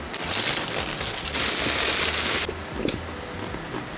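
Plastic shrink-wrap being torn off a boxed pair of headphones and crinkled, a dense rustling that stops abruptly after a little over two seconds, followed by a faint knock.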